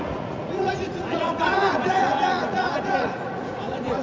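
Cageside voices: several men shouting and talking over one another in a large hall.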